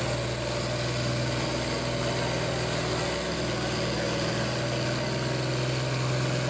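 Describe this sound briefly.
International Harvester farm tractor's diesel engine running hard and steady under full load while pulling a weight-transfer sled, with a high whine over it that slowly climbs.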